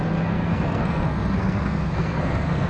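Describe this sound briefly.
John Deere 8430 tractor's six-cylinder diesel engine running steadily while the tractor drives on the road.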